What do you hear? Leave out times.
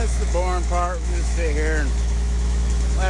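1980 Chevy K20's 292 straight-six running at a steady idle, warming up after a cold start on the manual choke with the choke pushed partly in.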